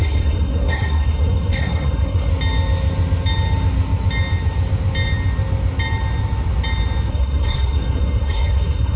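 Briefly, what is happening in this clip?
Amtrak GE P42DC diesel locomotive pulling in.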